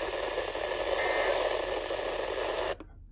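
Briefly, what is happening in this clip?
Static hiss from a Midland NOAA weather radio on poor reception.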